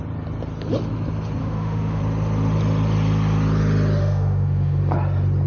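Kawasaki Ninja 250R's parallel-twin engine idling steadily. Another motorcycle passes on the road, its noise swelling to a peak about three to four seconds in, then fading.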